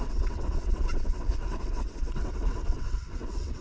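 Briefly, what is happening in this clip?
Hand wet-sanding of a motorcycle fender's clear coat with 1000-grit sandpaper: a steady gritty scrubbing on the wet paint, over a low rumble.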